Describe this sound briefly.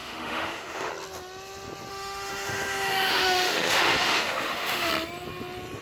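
Goblin 570 electric RC helicopter flying hard 3D: a whining tone from the rotor head and motor over the chop of the 560 mm main blades, its pitch bending down and up as the heli is thrown through manoeuvres. It swells and fades as the heli comes close and moves away.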